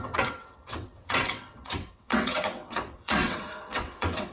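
Metal clicks and clanks from a small hydraulic shop press being worked in short strokes while a bearing is seated in a mower deck spindle housing: about ten sharp knocks at uneven intervals, the loudest about two-thirds of the way through.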